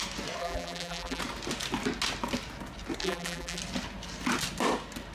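A string of fairy lights being wound around an empty plastic drinks bottle: irregular crinkles, rustles and light clicks of the plastic bottle and the wire and bulbs rubbing on it, with a sharper knock about four seconds in.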